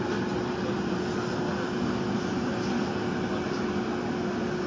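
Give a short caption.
Daejeon Metro Line 1 subway train running, heard from inside the carriage: a steady rumble of wheels and running gear with a constant hum.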